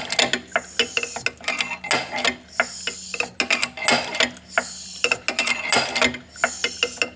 Esquerdes (Pas-de-Calais)
Maison du papier
La presse manuelle